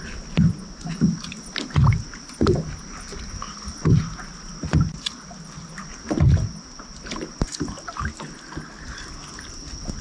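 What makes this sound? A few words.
boat hull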